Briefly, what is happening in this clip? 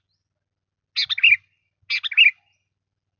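Sooty-headed bulbul (kutilang) calling.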